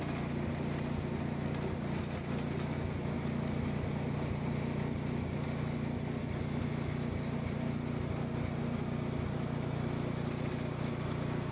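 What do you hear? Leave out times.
Red SK-15M indigo leaf-sorting machine running steadily, its motor giving a continuous low drone as the leaves pass through.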